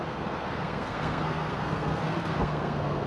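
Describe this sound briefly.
Onboard sound of a Clubman sports racing car at speed: the engine running under load beneath heavy wind and road rush.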